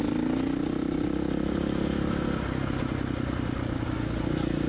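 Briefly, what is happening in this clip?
Dirt bike engine running as it is ridden.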